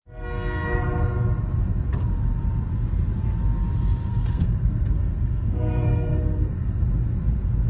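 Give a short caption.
Freight train horn blowing three blasts, a long one, a short one.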